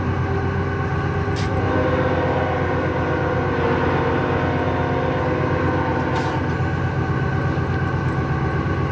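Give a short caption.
Cab noise of a moving diesel freight locomotive: a steady engine drone with a few sharp clicks and rattles scattered through.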